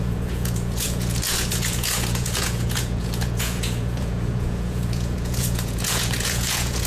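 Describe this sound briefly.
Trading card pack wrappers being torn open and crinkled, in short irregular bursts of crackling, over a steady low hum.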